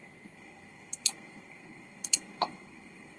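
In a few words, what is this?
computer mouse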